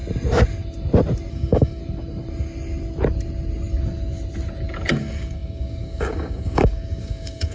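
A faint steady hum under irregular knocks and clicks of handling inside a skid steer's cab. The two loudest knocks come about one and a half seconds in and near the end.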